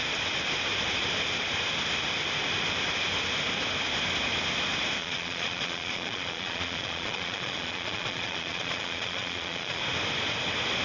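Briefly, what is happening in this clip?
Small waterfall pouring over rock and splashing into a pool: a steady, unbroken rush of falling and splashing water.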